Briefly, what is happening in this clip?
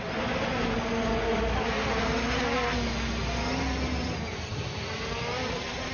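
Hubsan H501S quadcopter's brushless motors and propellers buzzing overhead: a steady hum whose pitch wavers slightly as it flies.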